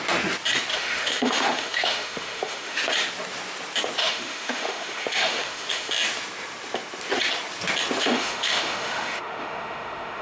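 Hands kneading sujebi dough in a plastic basin: irregular squishing, slapping strokes, roughly one or two a second, stopping shortly before the end.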